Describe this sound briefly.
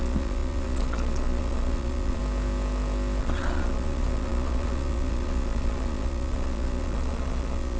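Steady electrical hum over a faint even hiss.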